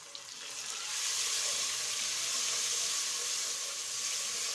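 Onion, tomato and spice masala frying in hot oil in a pot as it is stirred, the sizzle swelling to a loud, steady hiss about a second in.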